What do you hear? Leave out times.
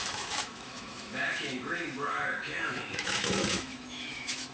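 Saucepan and lid handled on a kitchen counter and stovetop.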